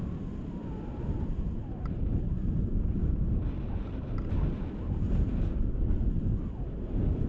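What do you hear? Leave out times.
Wind rushing over the camera microphone in flight under a tandem paraglider: a low, gusty buffeting that swells and eases.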